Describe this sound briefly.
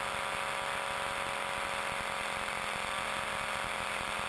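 Onboard sound of an Align T-Rex 500 electric RC helicopter in flight: the steady high whine of its brushless motor, gears and rotor. The pitch sags and recovers briefly several times as the rotor is loaded in 3D manoeuvres.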